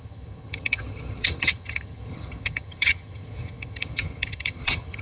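A few faint, sharp clicks of hard plastic puzzle pieces knocking and seating as an edge piece is fitted onto the core of a Corner Helicopter 2x2.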